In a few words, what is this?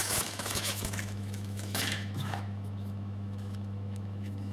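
knife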